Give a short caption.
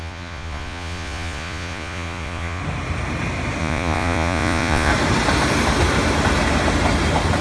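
A convoy of Italian diesel locomotives, an old D345 leading a D445 and a D146 shunter, passing close by: a low diesel rumble with wheels clattering over the rails.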